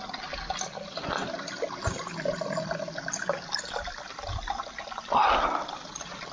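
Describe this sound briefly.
Footsteps crunching and scuffing over loose rocks, gravel and dry leaves, with irregular knocks of stones underfoot.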